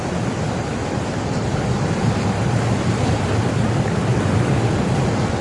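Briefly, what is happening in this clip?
Loud, steady rush of muddy floodwater and heavy rain, a dense noise without a break that changes abruptly a few times.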